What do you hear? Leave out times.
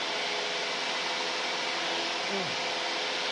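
Steady cockpit noise of a 1978 Cessna 172N in flight, engine, propeller and airflow together, heard as a loud, even hiss with faint steady engine tones through the headset intercom feed.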